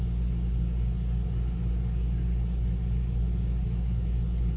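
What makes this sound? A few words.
vape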